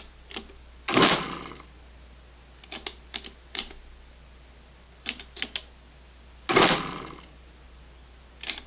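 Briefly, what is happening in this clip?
Friden STW10 mechanical calculator: its full-keyboard number keys click down one at a time in small irregular groups.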